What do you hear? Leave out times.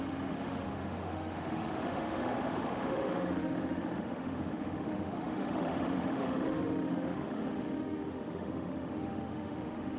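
Class 185 Desiro diesel multiple unit pulling away, its diesel engines working under power.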